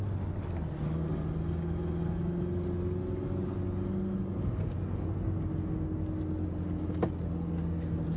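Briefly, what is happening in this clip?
Turbo Aries wagon's engine running while towing a loaded trailer.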